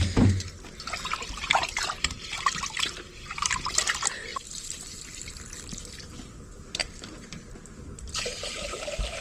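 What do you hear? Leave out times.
Rice being washed by hand in an aluminium pressure cooker: water sloshing and swishing in repeated bursts, with a few dull knocks.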